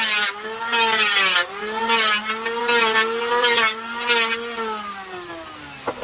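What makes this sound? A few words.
motor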